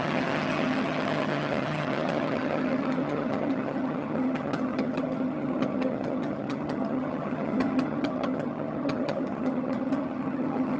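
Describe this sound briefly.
A 7¼-inch gauge miniature railway train, hauled by a Black Five model locomotive, running along the track as heard from a riding car: a steady rumble of steel wheels on rail with frequent short clicks.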